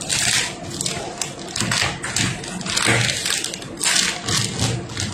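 Rustling and crinkling of handled packaging, in a series of short irregular bursts, some with a light knock.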